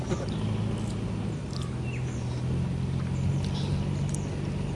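A steady low engine drone, with birds chirping over it now and then.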